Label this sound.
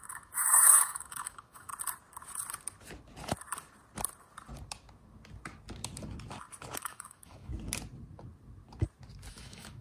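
plastic wrapper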